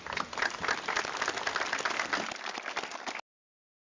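A crowd of people applauding, with dense rapid claps that begin a moment in and cut off suddenly a little before the end.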